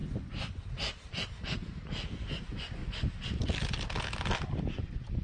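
Bee smoker bellows being squeezed over an open hive, puffing smoke in short, even puffs about three a second, with a longer hiss about three and a half seconds in.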